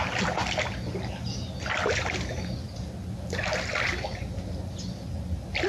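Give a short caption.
Splashing and sloshing of water as a person wades knee-deep through a muddy pond.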